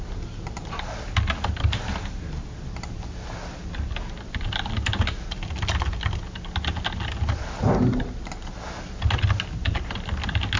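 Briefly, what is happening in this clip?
Computer keyboard typing in short bursts with brief pauses between them, over a steady low hum.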